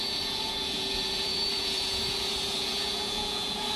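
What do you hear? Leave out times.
Indian Railways electric locomotive approaching.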